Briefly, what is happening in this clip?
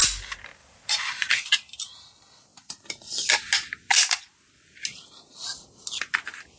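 Springfield Echelon pistol being handled.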